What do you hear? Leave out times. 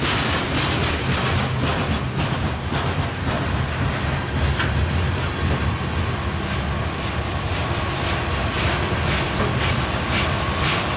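Freight train of covered hopper and tank cars rolling past close by, its wheels clacking rhythmically over rail joints.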